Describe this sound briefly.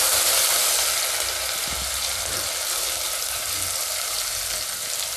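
Crushed ginger, green chilli and garlic sizzling in hot oil in a pressure cooker pot, stirred with a silicone spatula, with faint scattered ticks.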